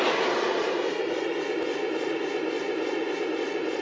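A steady rushing noise with a faint hum in it, easing off slowly.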